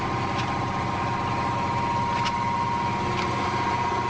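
A vehicle engine idling steadily, with a steady high-pitched tone over the hum and a few faint clicks.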